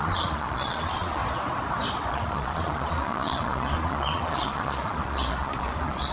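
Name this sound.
bird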